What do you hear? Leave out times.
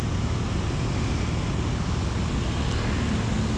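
Steady low rumble of road traffic, motorcycles and cars passing.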